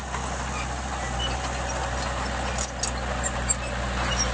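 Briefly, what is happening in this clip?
Construction machine's diesel engine running steadily.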